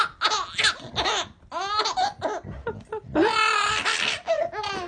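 A baby laughing in a string of short, high-pitched bursts, the longest coming a little over halfway through.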